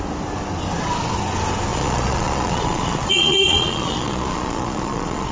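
A motorcycle engine runs as it passes along a narrow street, over a steady hum of traffic. A vehicle horn gives two short toots about three seconds in.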